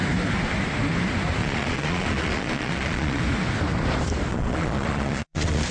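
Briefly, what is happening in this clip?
Steady beach ambience of wind and surf, with wind rumbling on the microphone and faint distant voices.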